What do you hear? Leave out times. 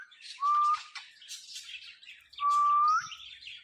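Indian ringneck parakeets calling: quick high chirps and chatter.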